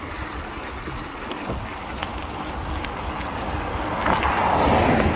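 Wind rushing over the microphone while riding a bicycle, over steady low road rumble; the rush grows louder about three and a half seconds in.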